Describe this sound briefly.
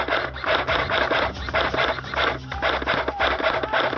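Airsoft electric rifle firing long full-auto strings, a fast rattle of shots.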